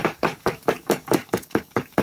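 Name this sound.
cleaver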